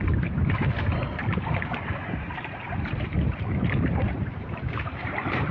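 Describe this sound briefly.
Wind buffeting the microphone on a small fishing boat.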